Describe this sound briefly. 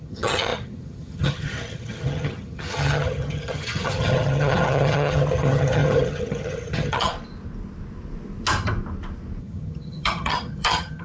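Metal clinks and knocks as a wrench is worked on the cylinder-head bolts of a small snowblower engine.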